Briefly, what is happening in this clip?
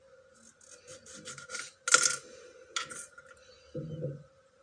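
Knife slicing a lemon into rounds: groups of short taps and clicks.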